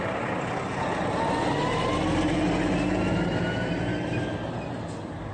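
Articulated fuel tanker truck driving past, its diesel engine rising in pitch as it pulls away, louder around the middle and fading towards the end.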